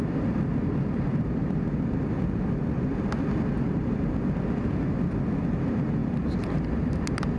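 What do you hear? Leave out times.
Airbus A320 jet engines running at high power during the takeoff roll, heard inside the cabin by a window over the wing as a steady, loud rush.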